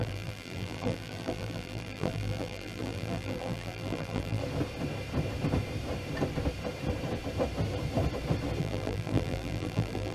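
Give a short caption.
Miele W5000 front-loading washing machine's drum starting to turn and tumbling wet, sudsy laundry through the wash water: splashing and irregular thudding.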